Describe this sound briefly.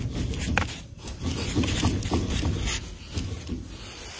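Rubbing and scraping noises with a few sharp knocks.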